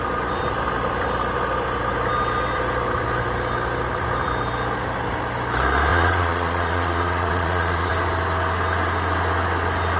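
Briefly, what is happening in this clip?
The engine of a JLG 400S telescopic boom lift runs steadily while the boom is operated and raised.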